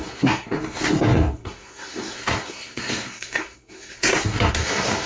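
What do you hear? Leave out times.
Kitchen handling noises.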